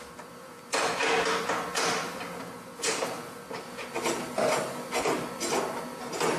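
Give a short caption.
Wire shelf supports clicking and clanking against the stainless steel oven chamber of a countertop convection oven as they are fitted back in by hand. The metal knocks are irregular.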